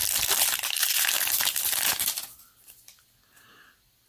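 Foil wrapper of a Yu-Gi-Oh! Wild Survivors booster pack crinkling as it is opened by hand. It stops about two and a half seconds in.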